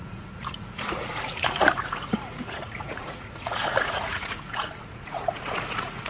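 Bare feet wading in shallow, muddy pond water: irregular splashing and sloshing in short bursts.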